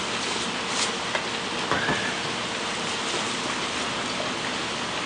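A steady rushing hiss, like rain or running water, with a few light clicks and a faint steady hum.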